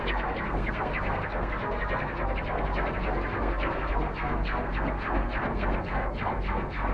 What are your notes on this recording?
Playing with a bridge cable, but I was still alone : it was very uneasy to fix the two microphones on the cables. But I still think it's a good place, which require to come back.